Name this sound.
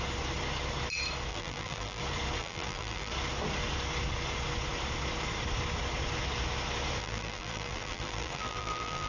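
reversing alarm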